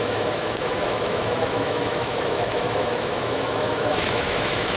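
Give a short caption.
Butter with garlic and ginger sizzling in a hot grill pan, a light frying hiss with a faint steady hum and a few small clicks.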